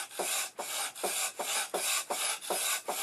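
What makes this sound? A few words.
sharpening stone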